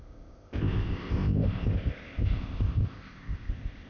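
Wind buffeting the microphone in irregular bursts of low rumble, starting suddenly about a second in and easing near the end, over street traffic noise.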